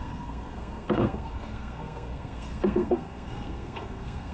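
Dishes and metal chopsticks knocking and clinking on the table: one sharp knock about a second in, then three quick clicks a little before three seconds.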